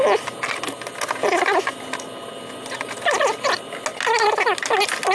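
A series of short, high-pitched calls from an unseen animal, rising and falling in pitch and coming in quick runs, mixed with a few light clicks.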